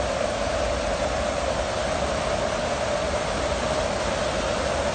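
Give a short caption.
Steady roar of rushing air and engine drone in the hold of a military transport aircraft flying with its rear cargo ramp open, with a constant hum running through it.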